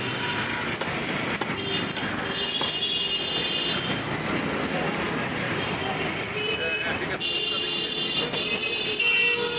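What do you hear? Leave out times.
Busy street-market noise: constant chatter of voices and vehicle horns honking again and again. A couple of sharp knocks stand out, from a wooden stick beating a cleaver through a large fish.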